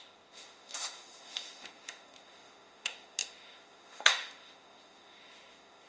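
Metal kitchen utensils clinking and clattering: a run of sharp clicks from about half a second in, ending in the loudest clack about four seconds in.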